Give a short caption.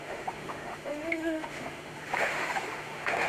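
Swimming-pool water lapping and trickling with scattered small splashes as people wade in it, over a faint steady hum.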